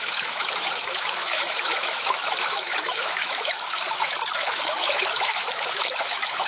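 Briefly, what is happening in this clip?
Shallow creek water running over rocks: a steady, unbroken rush of many small splashes.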